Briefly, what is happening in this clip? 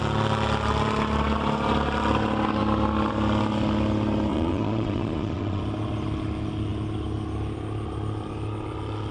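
Cessna O-1 Bird Dog's six-cylinder Continental O-470 engine and propeller at take-off power as the plane climbs out and flies overhead.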